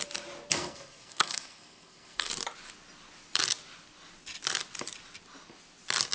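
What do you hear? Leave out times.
Chef's knife chopping celery stalks on a plastic cutting board.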